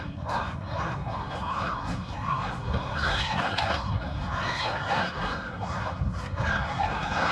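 A flock of domestic geese honking, many short calls overlapping one another.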